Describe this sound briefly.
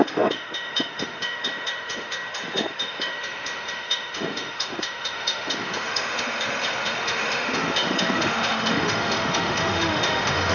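CN freight train led by an ET44AC diesel locomotive approaching: a steady high-pitched ringing whine from the wheels and rails with irregular knocks.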